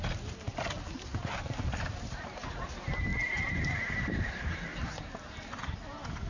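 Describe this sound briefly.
A horse cantering on a dirt arena, its hoofbeats landing as dull thuds in a steady rhythm.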